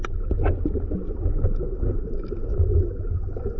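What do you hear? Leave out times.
Underwater sound picked up by an action camera's microphone: a steady, muffled low rumble of water with many scattered sharp clicks and crackles.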